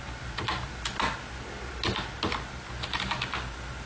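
Computer keyboard keys tapped one at a time: about a dozen faint, irregularly spaced clicks as a short command is typed.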